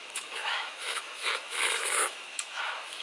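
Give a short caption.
Close-up eating sounds: a person chewing and sucking on pieces of cooked fruit and picking at them with his fingers.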